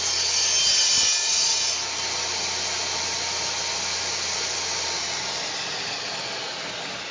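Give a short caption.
Table saw switched on, running steadily, and making two miter cuts through small wooden pieces on a sled; each cut brings a louder, hissing rasp.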